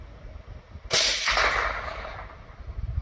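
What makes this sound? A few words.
rifle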